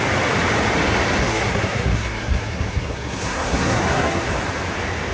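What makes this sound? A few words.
ocean waves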